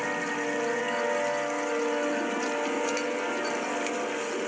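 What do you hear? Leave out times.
Tense drama soundtrack: sustained drone tones over a steady noise bed.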